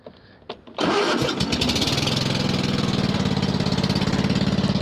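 Toro LX500 riding mower's twin-cylinder engine started: after a couple of faint clicks it is cranked about a second in, catches almost at once, and settles into a steady, even run. The owner suspects it may be running on only one cylinder, though he doubts it.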